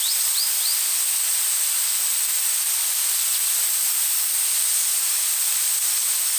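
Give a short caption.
Forest insects singing: one steady, high-pitched trill.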